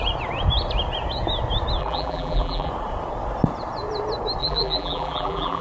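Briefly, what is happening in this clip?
A leaf warbler singing.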